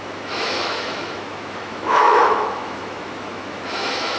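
A man breathing hard while doing one-legged pistol squats: a long drawn inhale, a short forceful exhale about two seconds in, then another inhale near the end.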